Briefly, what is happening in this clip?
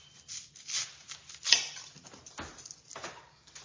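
Kitchen knife cutting and scraping the skin off pieces of African yam, a run of small cuts, scrapes and taps.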